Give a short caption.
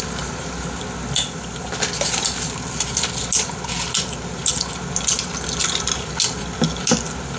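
A person chewing and biting pizza and fried chicken, with many short, sharp clicks and taps scattered irregularly throughout.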